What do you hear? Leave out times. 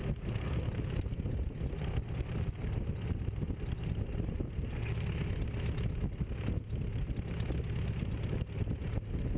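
Fournier light aircraft's piston engine running with its propeller turning, heard from the cockpit as a loud, steady drone.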